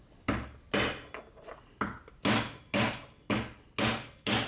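A hammer striking a glued-together PLA 3D-printed part held on a steel workbench: about nine hard blows at roughly two a second, each with a short ring.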